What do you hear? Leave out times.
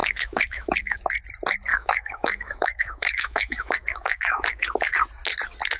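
A cat eating soft chicken-breast puree right at a small microphone: a fast, dense run of wet chewing clicks, with a couple of short breaks.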